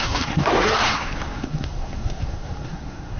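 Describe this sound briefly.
A snorkeler in wetsuit and fins going into the water off a boat: light knocks and clicks of gear on the deck.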